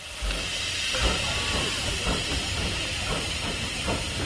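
Small 0-4-0 tank steam locomotive on the move with its wagons: a steady hiss of steam coming up about half a second in, over irregular low chuffs and clanks.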